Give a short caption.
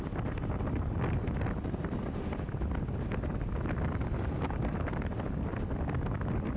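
Wind buffeting the microphone of a vehicle travelling along a road, over a steady low rumble from the vehicle, with many short knocks and rattles running through it.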